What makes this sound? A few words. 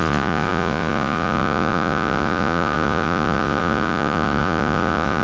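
background hum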